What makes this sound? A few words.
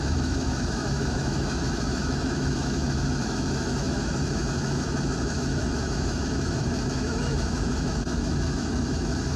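engine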